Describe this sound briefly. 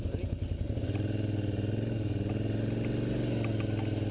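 ATV engine idling with a rapid low pulse.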